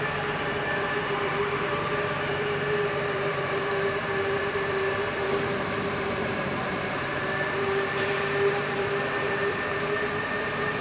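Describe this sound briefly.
TCM diesel forklift engine running steadily while the loaded truck drives, its pitch drifting up and down a little.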